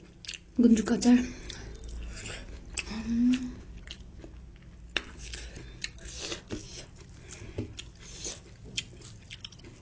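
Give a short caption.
Close-miked chewing and wet mouth sounds of someone eating by hand, with many small clicks and clinks of fingers and food against a metal plate and a glass bowl.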